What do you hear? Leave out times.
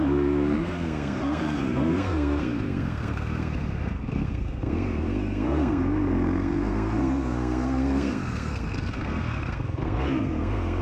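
Dirt bike engine revving up and down again and again as it is ridden, its pitch rising and falling with throttle and gear changes.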